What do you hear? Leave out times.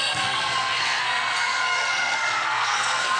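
Volleyball rally on an indoor sport court: players' shoes squeaking in short high glides on the floor, and the ball being struck.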